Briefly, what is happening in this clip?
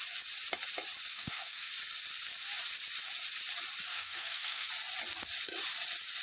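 Small shrimp sizzling steadily in hot oil in a wok while being stirred with a spatula that scrapes and taps against the pan now and then.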